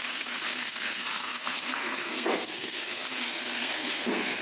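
Tempering of hot oil with mustard seeds and curry leaves sizzling steadily in a small steel pan over a gas flame, then poured into the fish curry near the end.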